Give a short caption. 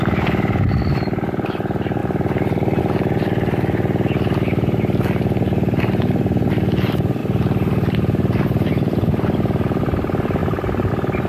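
An engine running steadily at one speed.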